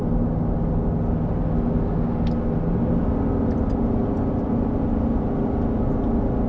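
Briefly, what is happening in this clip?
Car interior at highway speed: steady road and engine noise with a low hum that steps up in pitch a few times.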